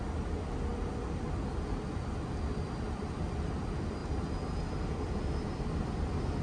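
Airbus A330 on final approach: steady jet noise with a deep rumble underneath. A faint high whine runs from about two and a half to six and a half seconds in.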